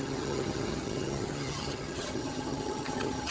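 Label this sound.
hand tools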